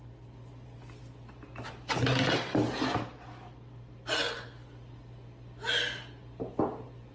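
A woman coughing in a series of short, harsh coughs. The loudest come about two seconds in, then more every second or two. She has just got a face full of flour.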